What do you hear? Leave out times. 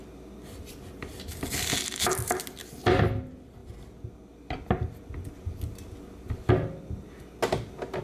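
Kitchen knife peeling yellow yam and potato on a wooden cutting board: irregular scraping strokes of the blade through the skin and knocks against the board.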